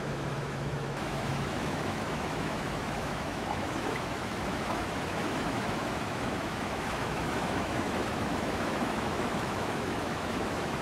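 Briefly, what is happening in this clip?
Steady rush of a swollen, fast-flowing river running at flood stage after heavy rain.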